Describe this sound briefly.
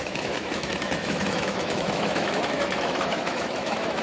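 Ridable miniature-railway freight train led by a scale Lackawanna GP7 locomotive passing close by: a steady mechanical running sound with rapid clicking and clattering of small steel wheels over rail joints and switch crossings.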